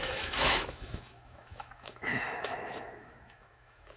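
Trading-card packs and cards being handled: a short rustle of pack wrapper under a second in, then a few light clicks and soft shuffling that fade out.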